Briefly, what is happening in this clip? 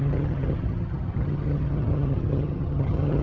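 On-board sound of a 155 cc motorcycle ridden through traffic.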